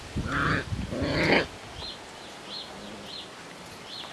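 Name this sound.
puppy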